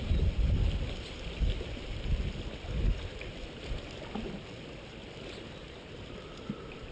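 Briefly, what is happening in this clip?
Wind buffeting the microphone.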